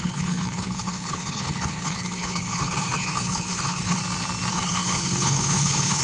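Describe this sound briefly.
Variable-speed corded electric drill motor running up under a slowly squeezed trigger.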